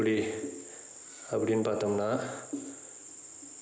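A man speaking in two short stretches with a pause between, over a faint, steady, high-pitched tone in the background.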